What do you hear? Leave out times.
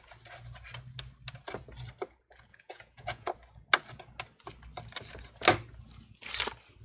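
Irregular clicks, taps and short scrapes of a thin metal pry tool against the plastic frame and LCD panel edge of an all-in-one computer as the screen is worked loose.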